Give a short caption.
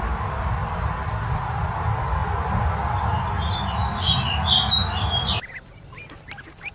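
Stream water running steadily.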